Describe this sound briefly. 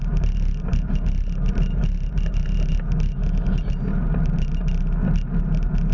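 Bicycle riding noise: steady wind rumble on the microphone with tyre and road noise and many small rattles and clicks.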